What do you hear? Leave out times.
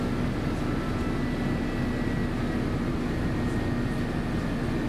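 Cabin noise of an Airbus A350-900 climbing out after takeoff: the steady drone of its Rolls-Royce Trent XWB engines and airflow, with several steady whining tones.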